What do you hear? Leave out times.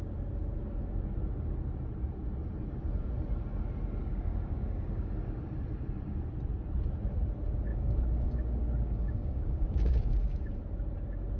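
A car driving on city roads: a steady low rumble of engine and tyre noise.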